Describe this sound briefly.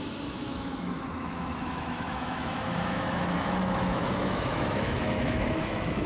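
Diesel engine of a Mercedes-Benz Unimog off-road shuttle bus running as it drives past on a gravel track. It grows louder as the bus draws close.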